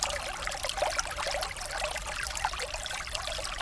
Mont-Saint-Guibert, Belgique - Ornoy stream
The Ornoy stream, a very small river coming from the fields.
Mont-Saint-Guibert, Belgium